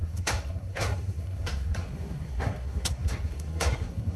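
A hand wrench ratcheting on a steel compressor mounting bolt, a sharp stroke roughly every half second to second as the bolt is loosened. A steady low engine-like hum runs underneath.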